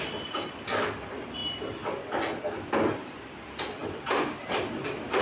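Irregular sharp clicks and knocks from hands working on a split air conditioner's wall-mounted indoor unit, with a few louder knocks in the second half.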